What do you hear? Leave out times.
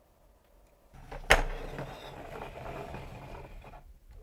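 Hard plastic clicks, knocks and rattles as a toy fire truck's grey plastic ladder is handled, after a quiet start.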